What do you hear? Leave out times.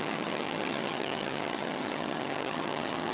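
Surf breaking on an open sandy beach: a steady, even rush of waves.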